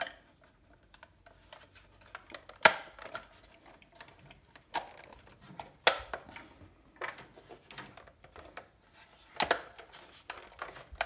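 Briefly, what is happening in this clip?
Irregular clicks, knocks and rattles of a boiler's plastic PCB control unit and its metal mounting bracket being handled and moved, with a few sharper knocks scattered through.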